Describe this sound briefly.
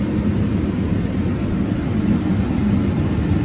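Cabin noise of a Boeing 777-300ER's GE90 engines and airframe on the runway: a steady low rumble.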